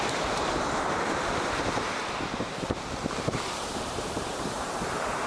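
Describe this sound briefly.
Strong wind buffeting the microphone.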